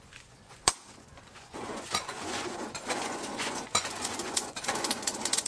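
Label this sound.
hammer forging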